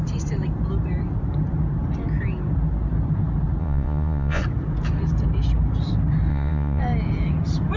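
Steady low rumble of a moving car heard from inside the cabin: engine and tyre road noise.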